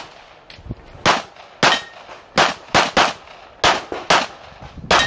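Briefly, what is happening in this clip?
A string of about eleven handgun shots fired at a competitive pistol stage, several in quick pairs.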